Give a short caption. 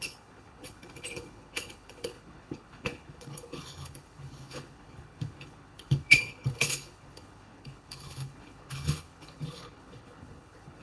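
Metal clicks, clinks and knocks as the steel parts of a vintage Coleman M1950 pocket stove are handled and its folding pot-support arms are swung into place.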